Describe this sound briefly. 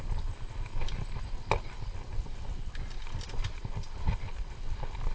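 Mountain bike rolling over a bumpy dirt trail, with a steady low rumble of wind buffeting the microphone and irregular rattles and knocks from the bike.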